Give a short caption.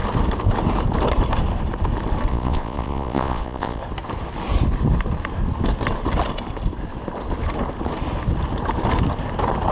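Mountain bike riding fast down a rough dirt trail: a continuous rumble of tyres on dirt and wind on the microphone, with frequent rattles and knocks from the bike as it goes over bumps.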